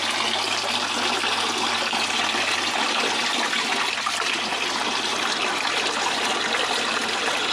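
Water running steadily through a homemade miller table, a thin sheet flowing over the deck and its black sand concentrate.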